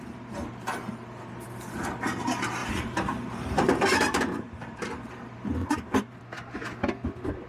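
Sheet-metal casing of a Dometic RV furnace scraping and knocking against its wooden cabinet as it is slid back into place, with scattered knocks and a louder stretch of scraping about three and a half seconds in.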